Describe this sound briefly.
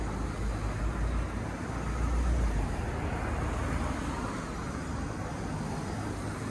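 Road traffic: cars driving past on a town street, with steady tyre and engine noise.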